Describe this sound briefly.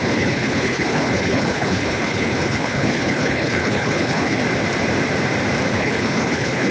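Teesta river in flash flood, a broad torrent of muddy water rushing past in a steady, unbroken wash of water noise.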